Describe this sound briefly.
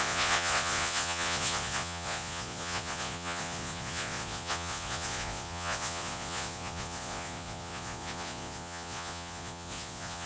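Rain pattering densely on an umbrella, a close run of separate drop ticks.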